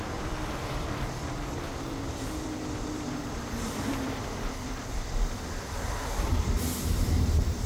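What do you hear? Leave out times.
Inside a moving city bus: a steady low engine drone and road rumble.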